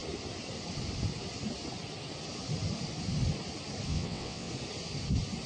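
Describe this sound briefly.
Twin waterfall's water plunging into its pool, a steady rush.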